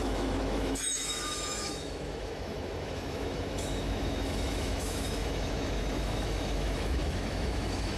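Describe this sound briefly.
Freight train locomotive's air horn sounding three blasts.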